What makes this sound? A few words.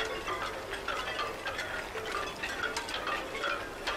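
chimes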